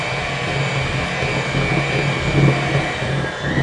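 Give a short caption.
Electric hand mixer running with a steady whine, its beaters working flour into thick cookie dough in a glass bowl.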